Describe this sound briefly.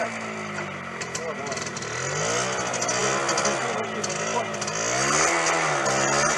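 Small motorcycle engine revving up and down under load as the bike is pushed and ridden through a shallow stream at a washed-out bridge.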